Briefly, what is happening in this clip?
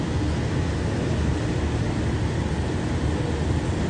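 Steady low rumble of a stationary diesel passenger train idling at the platform.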